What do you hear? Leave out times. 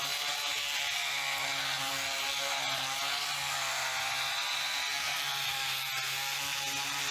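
Milwaukee cordless oscillating multi-tool fitted with a triangular 120-grit sanding pad, running steadily while it scuffs the fiberglass hull bottom to prepare it for an adhesive keel guard. It makes a continuous buzzing whine whose pitch sags briefly a few times.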